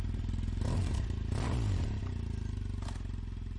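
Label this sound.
motorcycle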